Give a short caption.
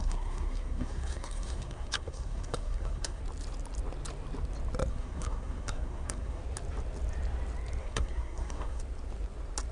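Roosters crowing a few times.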